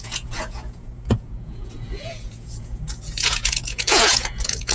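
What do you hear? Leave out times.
Baseball card pack wrappers being torn open and crinkled.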